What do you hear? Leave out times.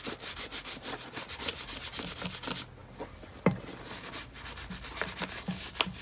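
Bristle brush scrubbing saddle-soap lather into a leather motorcycle boot in quick, rhythmic strokes.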